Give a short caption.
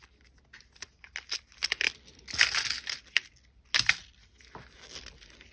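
Plastic wrapping on monkey-shaped lollipop toys being crinkled and torn open by hand, in several bursts of rustling with sharp clicks of handled plastic between them.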